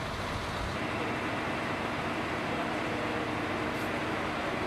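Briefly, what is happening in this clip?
Vehicle engines idling steadily.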